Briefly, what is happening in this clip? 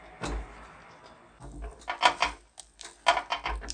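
Lemon cream mixture of egg, sugar and lemon juice poured into a metal saucepan.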